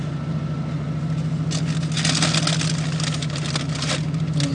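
Car engine idling steadily, with a stretch of hissy rustling noise from about two to three seconds in.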